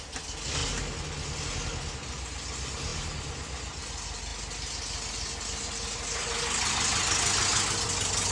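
1977 VW Westfalia bus's air-cooled flat-four engine running at idle, growing louder about six and a half seconds in. It is burning off leftover brake fluid drawn into the intake through the brake booster's vacuum line after the master cylinder failed.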